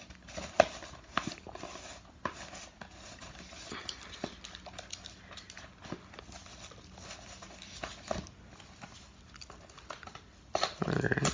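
Cardboard box and packaging being handled and opened: scattered light clicks, taps and rustles, with a sharper click about half a second in and a short louder sound near the end.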